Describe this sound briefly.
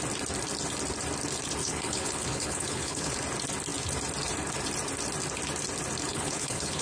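Consul top-load washing machine filling: a steady stream of water runs and splashes into the tub onto the clothes, with fine spattering ticks throughout.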